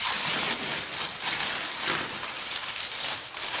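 Plastic stretch-wrap film being stripped off a cardboard carton: continuous crinkling and crackling of the film that cuts off abruptly at the very end.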